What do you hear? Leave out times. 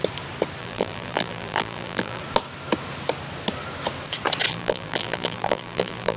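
Pestle pounding chili and salt in a mortar.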